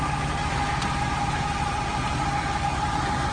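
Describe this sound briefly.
Tractor engine running steadily while driving a tractor-mounted grape-spreading machine, with a steady whine above the engine note.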